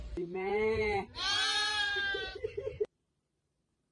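Cat yowling: two long drawn-out calls, the second higher-pitched than the first, trailing into a short warble. The sound cuts off suddenly about three seconds in.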